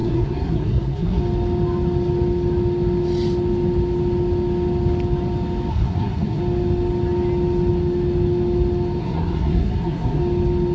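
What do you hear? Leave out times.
Inside the cabin of an Airbus A319 taxiing.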